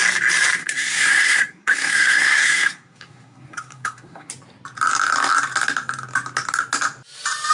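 Cordless drill with a small bit running in two short bursts, about two seconds and then one second long, boring holes through a thin clear plastic bottle. After a quieter pause with small ticks, another couple of seconds of power-tool whirring.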